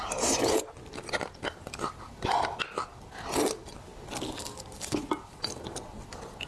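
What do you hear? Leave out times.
Close-up eating sounds of beef bone marrow.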